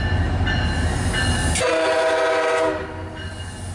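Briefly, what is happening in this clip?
MARC MP36 diesel locomotive arriving, its engine rumbling under a steadily ringing bell.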